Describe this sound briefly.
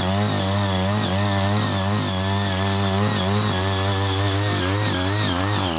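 CY80 power tiller's small engine running under load as its rotary tines break up clods of soil.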